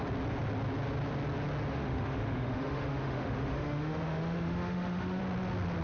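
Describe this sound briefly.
Flexify drone's electric motors and propellers whining steadily, heard from the drone's onboard camera.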